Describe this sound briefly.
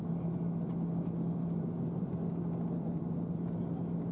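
Steady engine and airflow noise inside the passenger cabin of an Airbus A330-300 in its climb, with a constant low hum under the rush of air.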